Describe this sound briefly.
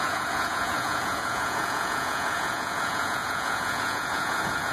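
International semi-truck limousine's diesel engine idling steadily.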